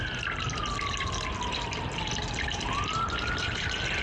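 Sea Foam engine treatment pouring from its bottle through a funnel into the engine's oil filler, trickling with small drips. A siren wails at the same time, its pitch sliding slowly down and then back up.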